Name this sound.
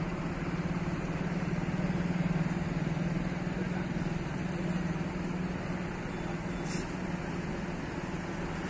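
bus engine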